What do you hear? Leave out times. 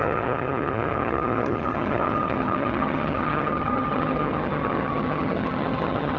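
Boeing 747-400's four Rolls-Royce RB211 turbofans passing low overhead on landing approach: a loud, steady jet roar with thin engine whines that slide slowly down in pitch as it goes over.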